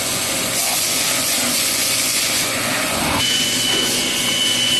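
Factory machinery running steadily, a continuous mechanical din with a low hum. A little past halfway a steady high-pitched whine joins in and holds.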